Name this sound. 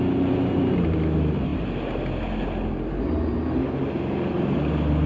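jet ski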